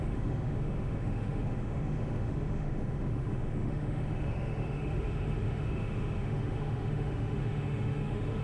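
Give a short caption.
Caterpillar 973C track loader's six-cylinder diesel engine running steadily as the machine drives and pushes across the ground, heard from inside the cab.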